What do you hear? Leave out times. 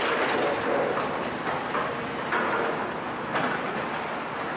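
Demolition excavators working on steel and concrete.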